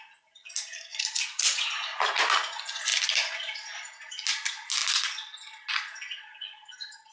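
Irregular sharp clicks and crinkles of a small plastic glitter packet being handled and tapped, as glitter is sprinkled onto slime. They come a dozen or so times, most sharply one and a half to two and a half seconds in, and thin out towards the end.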